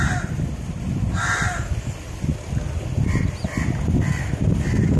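A crow cawing: two loud caws about a second and a half apart, then a run of shorter, fainter caws from about three seconds in, over a steady low rumble.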